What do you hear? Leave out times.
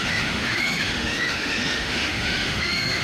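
A gull colony calling: many gulls squawking and crying at once in a dense, overlapping chorus, over a steady rush of falling water.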